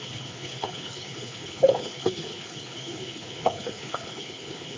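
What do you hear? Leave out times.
Underwater hydrophone recording of orcas: many scattered sharp clicks and short pops, with a few faint whistles gliding up and down in pitch, over a steady high hum.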